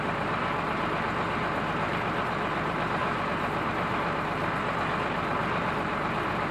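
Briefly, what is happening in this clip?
Ford 3600 tractor engine idling steadily close by.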